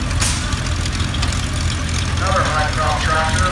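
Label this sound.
vintage engine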